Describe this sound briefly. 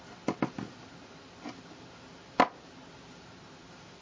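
Machined aluminum part knocking against a wooden workbench as it is handled and set down.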